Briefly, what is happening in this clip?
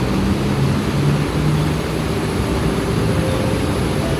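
Steady low rumble of a diesel bus engine running, with its pitch shifting slightly now and then.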